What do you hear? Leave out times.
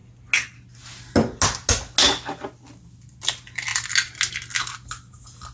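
Two eggs cracked open over a stainless steel bowl, one after the other.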